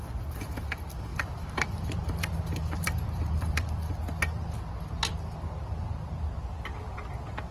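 Grease gun pumping grease into a sickle bar mower's grease fittings. A low hum grows stronger through the middle, with irregular sharp clicks of metal on metal over it.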